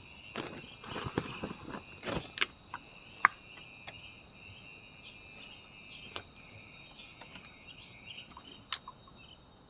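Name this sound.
insects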